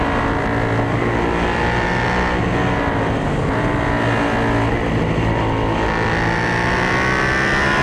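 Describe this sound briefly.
Suzuki SV650's 645 cc V-twin engine under racing load, heard onboard with wind rush.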